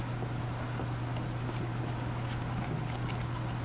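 A few faint clicks and handling noises from cut sock loops being woven by hand through a loom of wooden clothespins, over a steady low hum.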